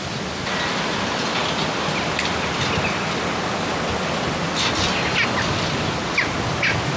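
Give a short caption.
Steady rushing outdoor noise on an old camcorder soundtrack.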